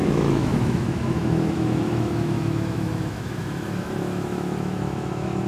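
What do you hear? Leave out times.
Suzuki GSX-R150's single-cylinder four-stroke engine running at low city speed, heard from the rider's position.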